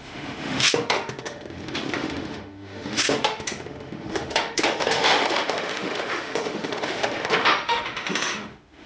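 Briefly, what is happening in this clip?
Irregular clattering, scraping and clicking of hard plastic Beyblade toys and stadium being handled, in uneven bursts.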